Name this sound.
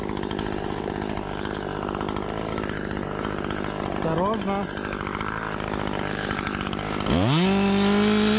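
chainsaw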